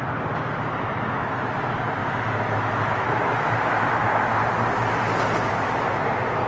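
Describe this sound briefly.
Boeing 747 jet climbing away after takeoff.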